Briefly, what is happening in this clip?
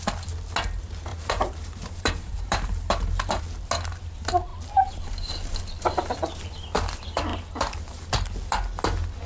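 A flock of chickens feeding on grain: many quick, sharp pecking clicks throughout, with hens clucking now and then.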